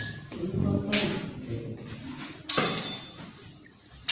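A stainless steel plate clinks once just after the start, ringing briefly, followed by three short noisy handling sounds.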